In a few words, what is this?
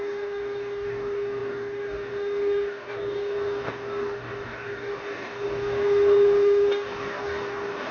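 vacuum cleaner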